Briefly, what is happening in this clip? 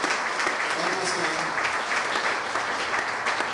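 Audience applauding.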